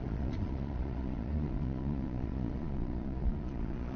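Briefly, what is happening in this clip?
Car driving at town speed, heard from inside the cabin: a steady low rumble of engine and tyres on the road.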